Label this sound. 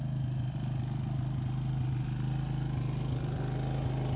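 ATV engine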